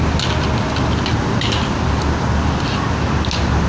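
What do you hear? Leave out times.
Hard plastic Lego pieces clicking and rattling in the hands as a built model is handled and reconfigured: a few scattered clicks.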